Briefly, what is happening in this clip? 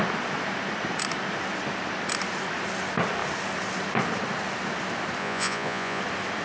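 Aerial firework shells bursting at a distance: six sharp bangs, mostly in close pairs, over a steady background hiss.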